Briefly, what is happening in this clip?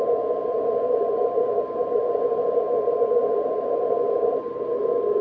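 Shortwave receiver audio from an Elecraft K3 transceiver on the 10-metre band: band-noise hiss squeezed through a narrow receive filter.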